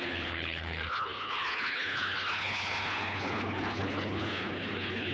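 Single-engine propeller light aircraft flying, its piston engine droning steadily; the engine note steps lower about a second in.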